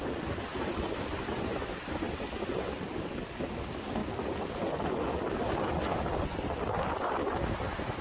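Strong wind buffeting the microphone in uneven gusts, loudest about six to seven and a half seconds in.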